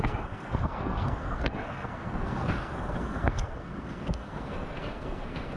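Whitewater rapids rushing and splashing right at a helmet-mounted camera, with water and air buffeting the microphone in low thumps and a few sharp splash clicks.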